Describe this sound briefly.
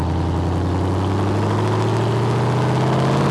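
Holden VY Commodore SS's 5.7-litre LS1 V8 accelerating.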